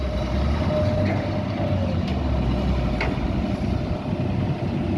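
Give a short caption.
Komatsu PC200 excavator's six-cylinder diesel engine running steadily.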